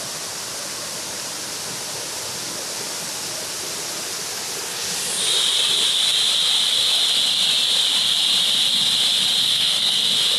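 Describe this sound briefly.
Floodwater rushing steadily over a low concrete weir on a swollen river, churning into white water below.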